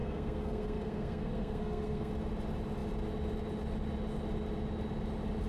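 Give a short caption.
Neoplan N4516 Centroliner Evolution bus engine running at a steady, unchanging pitch, heard from inside the passenger cabin.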